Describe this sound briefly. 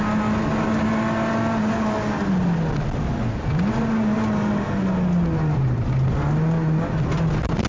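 Peugeot 106 rally car's 1.6-litre 16-valve four-cylinder engine working hard on a stage, heard from inside the cabin, with the revs dropping and climbing again several times as it shifts gear and brakes. Tyre and road noise runs underneath.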